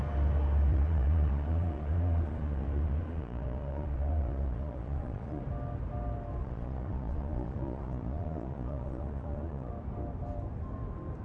Piazza del Popolo, Rome, Carillion 1
Piazza del Popolo, Rome.
Carillion